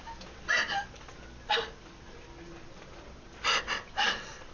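A young woman crying in short, catching sobs, four gasping breaths spaced a second or two apart.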